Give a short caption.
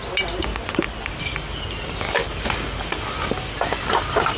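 Scattered light clicks and knocks.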